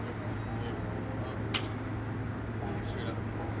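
Loaded barbell lifted off the ground in a deadlift, with one sharp metallic clink of the bar and plates about two seconds in. Under it runs a steady low hum and background noise.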